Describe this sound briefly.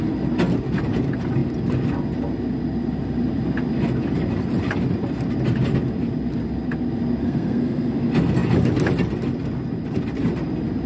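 Mini excavator's diesel engine running steadily under load, heard from the cab, with scattered clanks and rattles of the bucket and stones as it digs and swings.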